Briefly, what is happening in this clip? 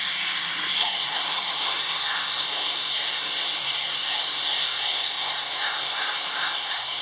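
Electric angle grinder running steadily with its disc against a steel axe head, grinding the rust-pitted surface smooth.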